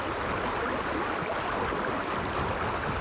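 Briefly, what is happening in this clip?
Shallow stream running over rocks.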